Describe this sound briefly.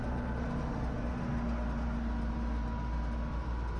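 UTB Universal 650 tractor's four-cylinder diesel engine running steadily, heard from inside the cab while pulling a corn picker.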